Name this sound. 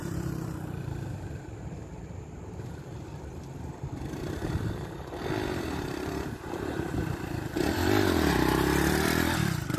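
motorcycle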